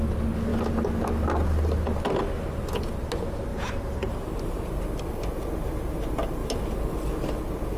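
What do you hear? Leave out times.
Hands handling a car's plastic cowl panel and rubber hood seal: a scatter of clicks and knocks.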